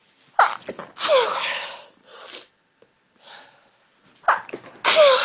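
A woman gives two half-stifled sneezes, each a sharp catch followed by a breathy burst with a falling squeak, with short breaths between. They are part of a hay fever sneeze fit.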